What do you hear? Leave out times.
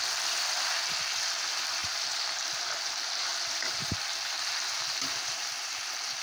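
Buffalo meat sizzling as it fries in oil in a metal karahi, a steady hiss. A metal spatula stirs it, knocking and scraping against the pan.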